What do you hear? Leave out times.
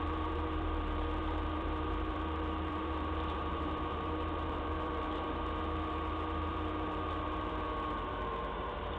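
Heavy diesel engine of a concrete mixer truck running steadily at raised revs.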